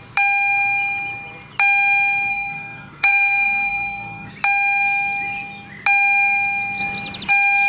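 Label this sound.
crossing bell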